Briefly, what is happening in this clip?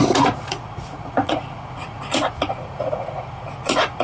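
Scissors snipping fabric.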